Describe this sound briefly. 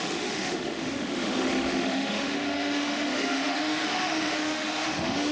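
Speed Energy Formula Off-Road racing trucks running on the circuit, their engines revving up and down again and again as trucks pass one after another.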